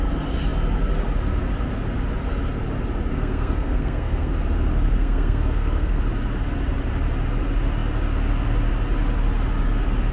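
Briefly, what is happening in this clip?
Steady low drone of an Irish Rail 29000 Class diesel multiple unit's underfloor diesel engine, heard inside the carriage.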